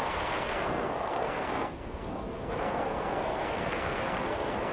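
Heavy wind rushing over the microphone of an action camera held out under an open parachute canopy during descent, a loud steady rumble that eases briefly about two seconds in.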